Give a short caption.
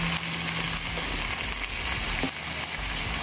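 Chicken pieces frying in hot oil in a pan on a gas stove: a steady sizzle with the hiss of the burner.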